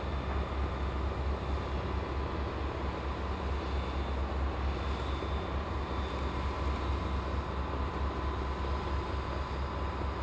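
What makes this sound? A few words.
crane engine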